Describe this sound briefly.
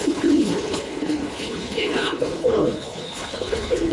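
Pigeons cooing: a run of low, repeated coos.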